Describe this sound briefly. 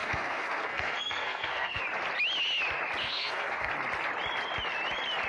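A crowd applauding steadily, with several shrill whistles rising and falling over the clapping.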